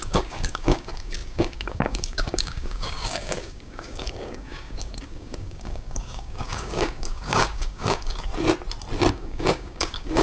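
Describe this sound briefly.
Close-miked biting and chewing of soft frozen green barley ice balls.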